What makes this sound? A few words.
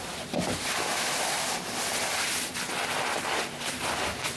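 clothing rustle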